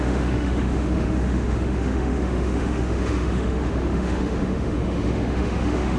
Industrial soundscape near the Thy-Marcinelle wire-drawing plant, a worker moving an enormous overhead crane, and charging rolls of steel into an empty boat.